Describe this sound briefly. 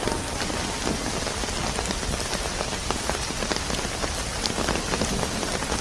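Steady rain: an even hiss of falling rain with many small, scattered drop ticks.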